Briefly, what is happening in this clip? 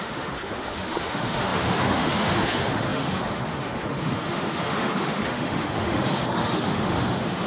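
Ocean surf breaking and washing over rocks.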